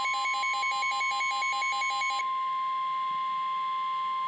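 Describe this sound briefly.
NOAA Weather Radio's steady warning alarm tone coming through weather-alert radios, the signal that a warning such as a severe thunderstorm warning is about to be read.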